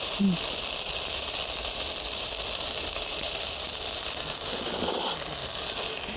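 Person eating spaghetti with chopsticks: a short noisy slurp of the noodles about four and a half seconds in, over a steady hiss.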